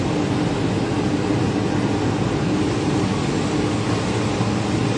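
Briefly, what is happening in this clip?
Kitchen extractor hood fan running steadily: a continuous rushing noise with a faint low hum.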